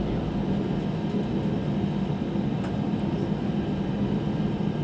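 Cabin noise inside an Airbus A320 on the ground: a steady engine hum and rolling rumble as it taxis, with a faint click about three seconds in.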